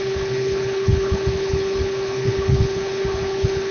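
A steady electrical hum with a scatter of soft, irregular low thumps, clustered about half a second in and near two and a half seconds in. The thumps come from handling while headphone wires are held and soldered.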